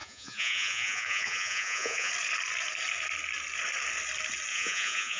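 Pointed gourds (potol) frying in mustard oil in a kadai: a steady sizzle dense with fine crackles. It starts after a brief dip about half a second in.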